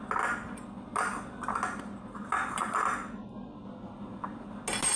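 Kitchen clatter of dishes and utensils: a string of short clinks and knocks over the first three seconds, then a louder, harsher clatter near the end.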